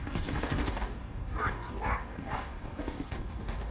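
Mountain bike rattling and clicking rapidly over rough ground, with wind rumbling on the microphone. A few short cries come through around the middle.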